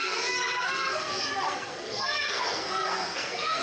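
Children's voices in the background, faint calls and shouts of children at play, with rising and falling pitch.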